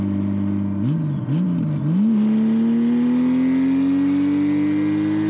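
Honda Gold Wing motorcycle engine running at road speed. About half a second in, its revs rise and drop three times in quick succession, then climb steadily for several seconds before dropping near the end.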